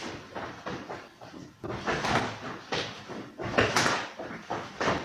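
Feet stomping and landing on a tiled floor in an irregular run of thuds and knocks, the loudest about four seconds in.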